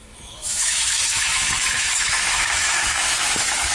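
Pieces of marinated moray eel laid into hot oil in a frying pan, sizzling: the hiss starts suddenly about a second in and holds steady, with scattered crackles.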